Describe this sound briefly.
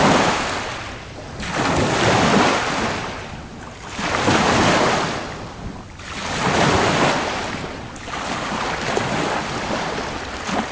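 Sea surf washing in and out.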